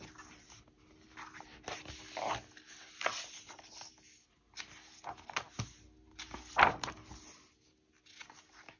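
Hands opening a hardcover picture book and turning its paper pages: soft rustles and brushes of paper, with a louder page sweep about six and a half seconds in.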